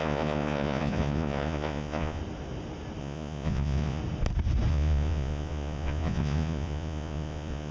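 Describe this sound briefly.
Aerial firework shells bursting overhead.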